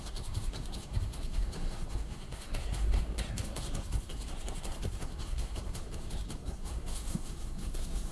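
Paintbrush bristles scratching and rubbing on paper in quick, short strokes as paint is blended and softened.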